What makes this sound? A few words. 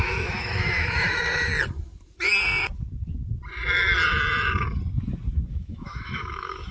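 warthog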